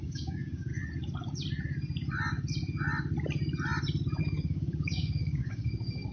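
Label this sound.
rumble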